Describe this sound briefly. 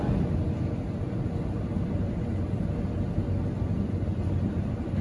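Aurizon freight train's wagons rolling slowly over a level crossing: a steady low rumble.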